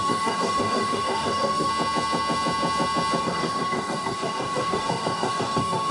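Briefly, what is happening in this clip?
Vintage lathe running with a steady gear whine while an 80 mm shell face mill with indexable inserts mills a steel block.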